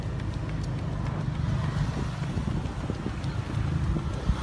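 Low, steady rumble of wind buffeting the microphone of a camera carried along at a run, with a few faint knocks from footfalls and handling.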